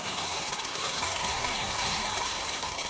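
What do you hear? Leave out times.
Longarm quilting machine stitching under a stitch regulator, running continuously as the head is guided around small pebble shapes.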